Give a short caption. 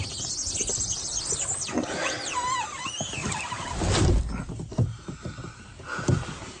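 Several sharp knocks and thumps.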